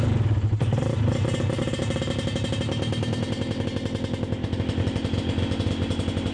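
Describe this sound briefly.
Honda NSR 125 R's single-cylinder two-stroke engine idling steadily, run to warm the oil before it is drained.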